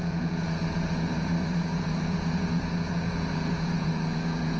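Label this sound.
airboat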